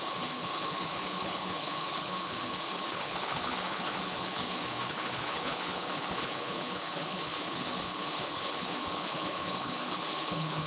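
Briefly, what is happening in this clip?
Power saw running steadily in a woodworking shop: a constant high whine over an even hiss, with no breaks.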